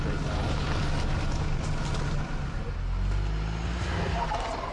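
Ford Bronco Sport's engine running at low speed as the SUV crawls over snow and rock, with tyres crunching on the trail. The engine note shifts lower about three seconds in.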